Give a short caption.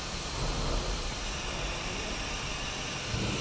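A steady hiss, even in level throughout, with a faint low hum beneath it.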